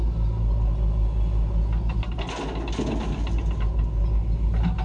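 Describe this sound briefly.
Diesel engines of a tractor and a JCB 3DX backhoe loader running steadily.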